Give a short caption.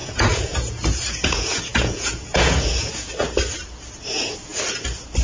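Hands kneading a soft mashed-potato and semolina dough on a stainless steel plate: irregular soft thumps and rubbing as the dough is pressed and folded.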